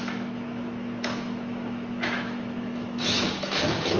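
Small foosball-table parts being handled during assembly: a few light clicks about a second apart, then a louder rustling clatter near the end, over a steady low hum.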